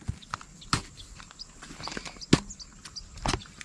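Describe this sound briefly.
Blade of a long-handled digging tool striking and chipping into hard, cracked dry mud.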